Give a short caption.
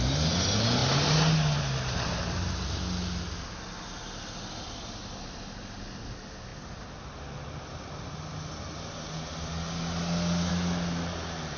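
Cars passing on a wet, icy city street.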